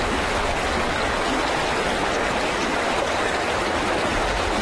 Olsztyn, Łyna, Most Św. Barbary - Lyna river